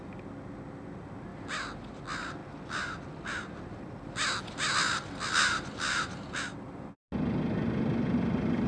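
A crow cawing: four caws about half a second apart, then after a short pause a run of five more, over a steady background hum. Near the end the sound cuts abruptly to louder steady outdoor noise.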